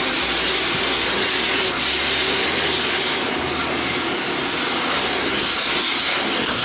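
Vacuum cleaner running steadily, its brush nozzle drawn over velvet upholstery, a continuous rushing suction noise whose hiss brightens briefly about six seconds in.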